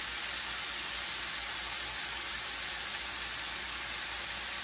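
Beet greens sautéing in olive oil in a skillet: a steady, even sizzling hiss.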